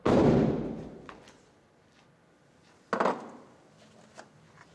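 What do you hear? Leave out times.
Two loud bangs in a large room.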